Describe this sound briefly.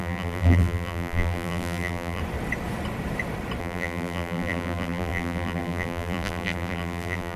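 A vehicle driving slowly on a snowy road, heard from inside the cab: a steady low rumble of engine and tyres.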